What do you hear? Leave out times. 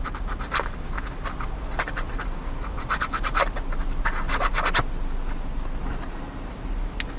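Small wooden kit part being hand-sanded with a thin sanding stick, in quick back-and-forth scratching strokes.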